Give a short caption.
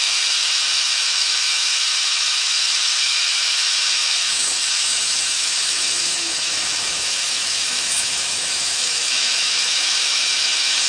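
End mill on a milling machine cutting the outside profile of an aluminum part dry, without coolant: a steady high-pitched hiss with faint steady tones underneath.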